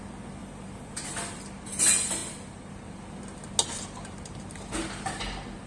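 Metal ladle scraping and clinking against a stainless steel pot of couscous stew: a few short scrapes and light clinks, the loudest about one and a half seconds in, with sharp clicks around three and a half and five and a half seconds in.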